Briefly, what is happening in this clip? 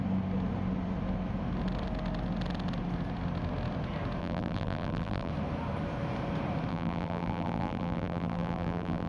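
Local train running, heard from inside the passenger car: a steady low rumble of wheels on rail under a hum whose pitch shifts in steps as the train's speed changes.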